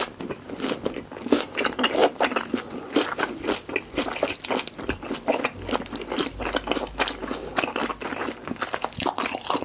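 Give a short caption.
Close-miked chewing of crispy battered fried pork (guobaorou): a dense run of quick, sharp crunches.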